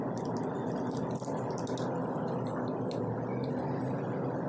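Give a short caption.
Fingers pressing and pinching puff pastry edges closed: soft sticky squishes with a few light clicks, over a steady low background hiss.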